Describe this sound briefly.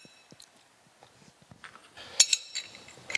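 Metal tools clinking against the steel parts of a milling machine as the clamp dogs holding a slotting attachment are tightened.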